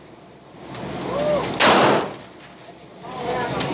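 One shot from a Colt Detective Special .38 snub-nosed revolver fired double action, about two seconds in, a sharp report that dies away within a fraction of a second.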